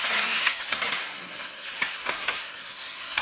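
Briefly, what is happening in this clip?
A mechanical fright toy built to scare infant monkeys, running.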